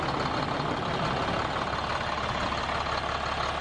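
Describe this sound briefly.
Caterpillar C7 inline-six turbo diesel in a 2005 Sterling L8500 semi truck, running at a steady idle just after starting.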